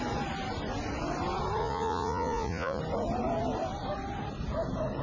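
An animal's long, wavering cries, with a short sharp yelp about three seconds in and another near the end.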